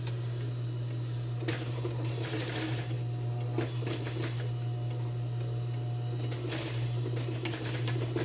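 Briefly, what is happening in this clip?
Industrial sewing machine with its motor humming steadily, broken by short bursts of noise from stitching and handling the fabric while an invisible zipper is sewn in.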